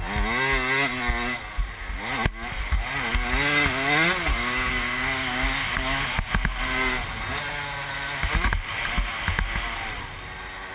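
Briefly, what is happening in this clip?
Dirt bike engine revving up and dropping back again and again as it is ridden around a motocross track, its pitch climbing and falling with each straight and corner. Wind buffets the helmet-mounted microphone underneath.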